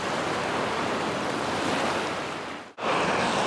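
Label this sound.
ocean waves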